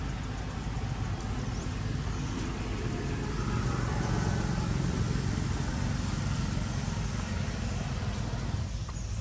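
Low rumble of a motor vehicle running nearby, building up through the middle and dropping off near the end.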